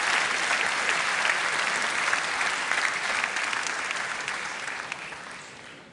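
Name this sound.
crowd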